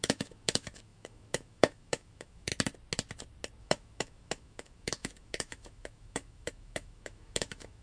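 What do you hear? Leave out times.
Fingernails tapping on a clear plastic bottle.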